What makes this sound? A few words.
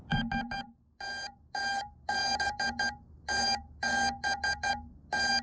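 drone buzzer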